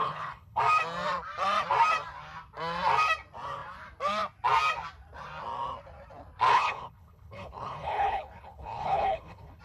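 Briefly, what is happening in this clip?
A flock of domestic geese honking, many short calls overlapping one another.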